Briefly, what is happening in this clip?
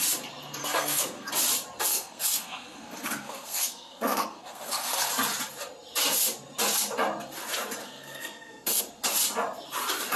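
A hand scraper working a skim coat on a ceiling.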